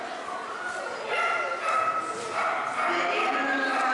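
Dogs yipping and whining, with pitch sliding up and down, over people talking.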